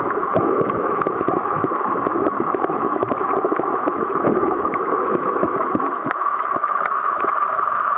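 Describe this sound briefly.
Underwater sound picked up by a camera in its waterproof housing while snorkeling: a steady hum with irregular sloshing water noise beneath it that comes and goes.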